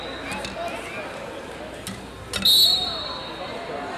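A referee's whistle blown once, a short shrill blast about two and a half seconds in, starting the wrestling bout. Voices chatter in the background throughout.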